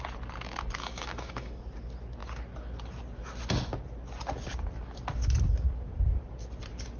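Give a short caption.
Paper sticker sheets and planner pages being handled: rustling, with stickers peeled off their backing and pressed down.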